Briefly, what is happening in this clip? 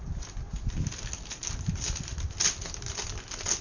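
Brown paper parcel packaging crinkling and crunching in irregular bursts as it is worked open by hand.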